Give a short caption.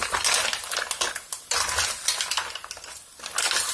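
Steamed mussel shells clattering against each other and the stainless steel pan as they are stirred with a wooden stick, in spurts with short pauses.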